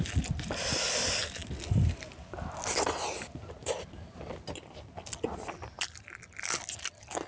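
Close-miked sounds of a person eating rice and pork fry by hand: chewing and crunching with many short clicks and crackles. A denser burst of crunching comes about half a second in.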